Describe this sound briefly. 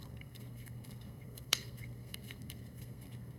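Slime being kneaded, folded and stretched by hand, giving many small sticky clicks and pops.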